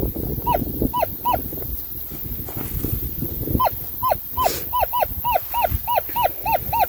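A dog barking: a few single barks at first, then a quick run of about a dozen barks, three or four a second, that stops just before the end.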